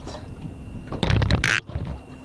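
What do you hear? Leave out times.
Wind buffeting the microphone and water slapping against the hull of a small aluminium boat.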